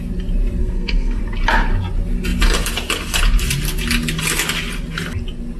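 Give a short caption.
Eating and food-handling sounds.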